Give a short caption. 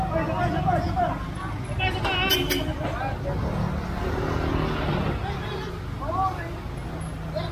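A vehicle engine running steadily in street traffic, with people talking over it.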